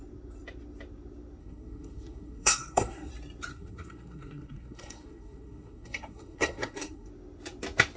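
Kitchen handling clatter: a stainless steel bowl, a spatula and the plastic parts of a food processor knocking and clinking. There are two sharp knocks about two and a half seconds in, and a run of plastic clicks near the end as the feed-tube pusher is fitted into the lid. A steady low hum runs underneath.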